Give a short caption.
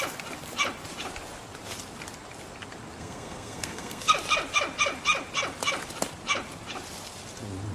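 A squirrel barking its alarm call.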